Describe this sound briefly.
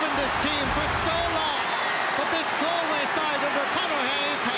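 A large stadium crowd cheering and applauding a hurling goal, many voices yelling over a steady roar.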